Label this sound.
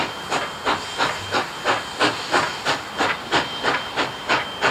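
steam locomotive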